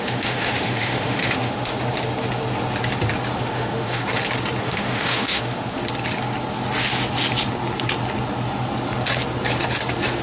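Packets of onion soup mix being shaken and emptied, the packets rustling and crinkling in short sharp bursts, loudest about five and seven seconds in, as the dry mix patters onto the gravy. A steady low hum runs underneath.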